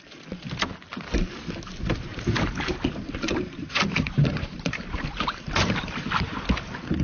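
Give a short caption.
Small fishing boat rocking in rough sea: water sloshing and slapping against the hull, with irregular knocks and wind on the microphone.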